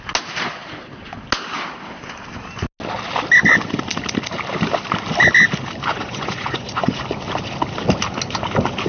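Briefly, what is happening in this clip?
Ducks quacking and chattering over a marsh.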